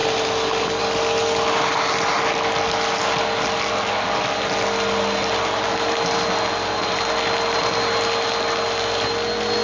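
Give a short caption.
Cylinder vacuum cleaner running with a steady motor whine while its hose sucks crunchy debris off a rug.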